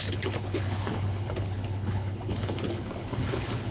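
Penn big-game reel working under load during a fight with a bluefin tuna: small mechanical clicks of the reel over a steady low hum. A loud hiss dies away just after the start, and a short hiss comes near the end.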